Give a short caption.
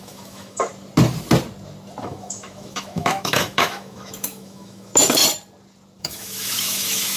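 Kitchen tap running into a metal sink, with knocks and clinks of dishes being handled.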